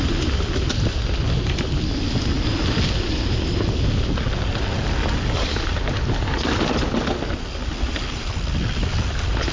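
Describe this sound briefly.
Wind buffeting the microphone of a moving mountain bike rider, a steady low rumble, with scattered short clicks and rattles from the bike and trail.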